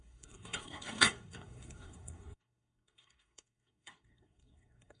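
Stainless steel wire grill basket rattling and clanking as it is closed and latched, with one loud metallic clank about a second in. After it cuts off there are only a few separate sharp clicks.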